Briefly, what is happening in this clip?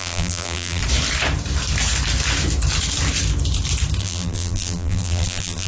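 Packing tape and cardboard packaging being worked open with a box cutter.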